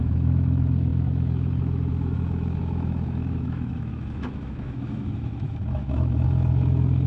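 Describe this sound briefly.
Diesel engines of a JCB 3DX backhoe loader and a Sonalika tractor running. The engine note repeatedly rises and drops back as the backhoe works.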